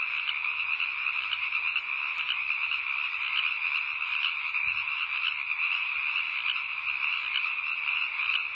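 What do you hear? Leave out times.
A steady night chorus of many frogs croaking, a dense unbroken wall of rapid calls.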